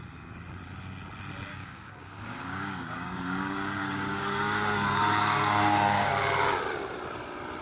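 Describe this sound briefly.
Paramotor engine and propeller running.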